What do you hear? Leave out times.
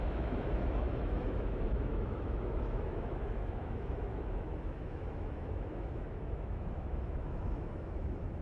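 Boeing E-3A Sentry's four TF33 turbofan engines at takeoff power, a loud, steady jet rumble that slowly fades as the aircraft rolls away down the runway toward lift-off.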